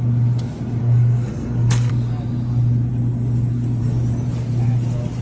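Steady low hum of a supermarket refrigerated display case, with a sharp click about two seconds in and faint voices in the background.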